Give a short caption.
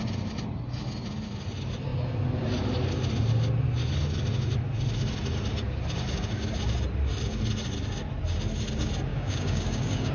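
Stick welding arc crackling and sizzling as an electrode lays weld onto the broken teeth of a steel helical pinion shaft to build them back up. The crackle drops out briefly several times, over a steady low hum.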